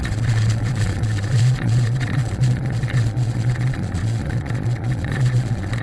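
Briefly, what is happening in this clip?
Steady road and wind noise from a vehicle travelling at speed down a paved road, with a constant low hum and a few brief rattles.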